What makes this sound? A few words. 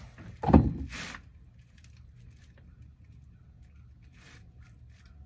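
handling noise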